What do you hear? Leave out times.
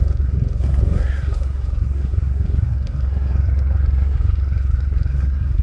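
Engine running at a steady speed, likely powering the crop sprayer while its nozzles are opened.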